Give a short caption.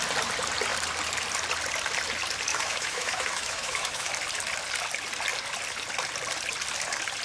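Shallow creek water trickling steadily over and between rocks, with many small splashes.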